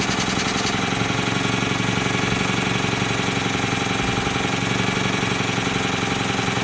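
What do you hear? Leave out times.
Stuart Sirius twin-cylinder model steam engine running steadily at speed, a fast even beat with a steady hum that sounds like a modern car.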